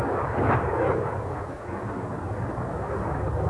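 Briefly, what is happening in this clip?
Fighter jet engines roaring in flight.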